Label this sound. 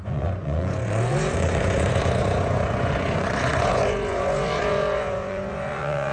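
truck burnout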